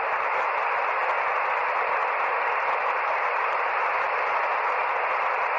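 Uniden Grant CB radio's speaker giving out steady, loud static hiss with no voice on the channel, the narrow tinny band of a radio receiver's audio.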